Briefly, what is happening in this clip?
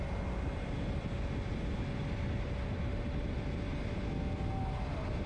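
Motorcycle running at steady road speed, heard from the bike: wind rushing over the camera microphone with the engine's faint whine underneath, its pitch creeping slowly up and down with speed. A few brief swells of rushing noise come and go.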